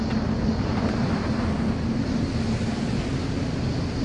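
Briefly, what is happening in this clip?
Storm at sea heard aboard a ship: dense rushing noise of wind and breaking waves over a steady low hum.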